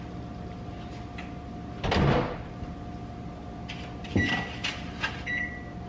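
A loud thud of a door or lid shutting about two seconds in, then a lighter knock and two short beeps from a microwave oven's keypad as it is set.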